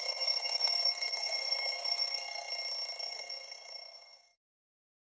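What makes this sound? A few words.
ringing tone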